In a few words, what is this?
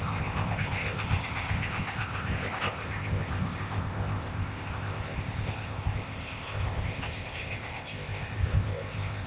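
freight train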